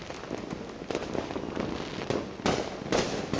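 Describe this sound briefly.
Many fireworks and firecrackers going off at once: a dense, unbroken barrage of bangs and crackling pops with no pause.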